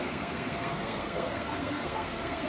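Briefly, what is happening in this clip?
Running seven-layer pilot blown film extrusion line: a steady loud machine hum and whir of extruder drives and cooling blowers, with a high steady whine. Indistinct voices sound faintly beneath it.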